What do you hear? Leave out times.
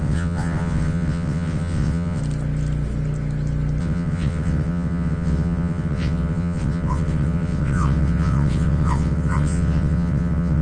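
Four-week-old cockapoo puppies eating raw ground beef from a tray: soft chewing and smacking, with a few brief high whimpers now and then, over a steady low hum.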